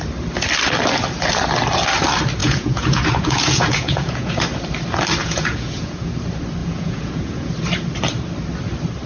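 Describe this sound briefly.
Plastic card-sleeve pages of a ring binder crinkling and rustling as baseball cards are slid into their pockets, with scattered small clicks.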